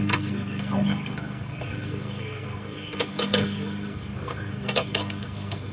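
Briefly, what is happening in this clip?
Light metallic clicks and clinks of hand tools and loose parts, coming irregularly and sometimes in quick little groups, as a mobility scooter is taken apart. A steady low hum runs underneath.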